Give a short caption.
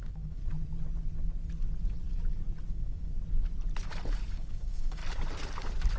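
Steady low rumble of a bass boat on the water.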